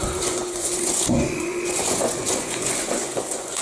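Plastic shrink wrap being peeled and torn off a cardboard box, crinkling and crackling irregularly, with a few sharper snaps.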